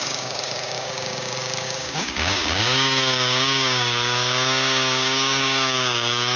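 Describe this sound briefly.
Two-stroke chainsaw cutting firewood logs, its engine pitch rising and dipping again and again as it works through the wood.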